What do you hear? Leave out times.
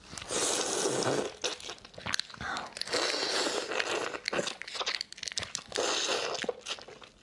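Raw shrimp being peeled by hand close to the microphone: shells cracking and crinkling as they are pulled apart, with tearing and wet biting sounds. Busy.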